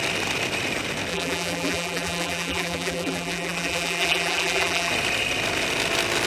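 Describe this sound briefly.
A vehicle engine running steadily while travelling, with faint shifts in engine pitch now and then, under an even rushing noise of wind and road.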